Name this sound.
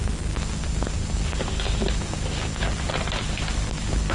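soundtrack noise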